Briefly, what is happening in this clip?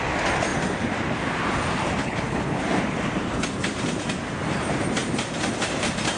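Two Melbourne suburban electric trains passing each other on adjacent tracks, running with a steady rumble.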